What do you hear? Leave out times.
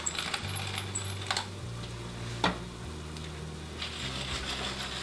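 Salt and pepper grinders twisted over a pan of mushrooms.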